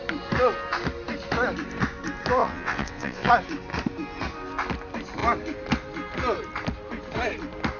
During afternoons in September, I found Hoersch Park in Dortmund peopled with community groups, young and old, doing their various exercises in the sports ground. This group caught my attention with an unfamiliar exercise of jumping on steps. A young sports man from Ghana called Thomas K Harry decided to dedicate his skills and experience to the well-being of the community free of charge.
you may also listen to an interview with Thomas and member of the group here:
Regierungsbezirk Arnsberg, Deutschland, 16 September 2020